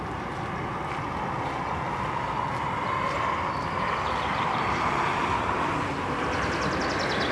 Stockholm, Årsta, spring
Beautiful morning 10AM. 4th floor
Sverige, European Union